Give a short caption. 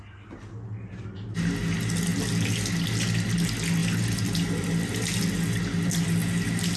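Water running from a tap into a sink.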